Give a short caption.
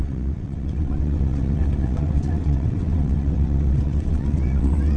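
Cabin noise inside an Airbus jet airliner in flight: the steady low rumble of engines and rushing air as the jet descends.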